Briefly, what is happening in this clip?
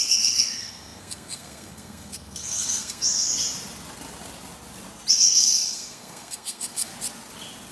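Caged Gouldian finches calling.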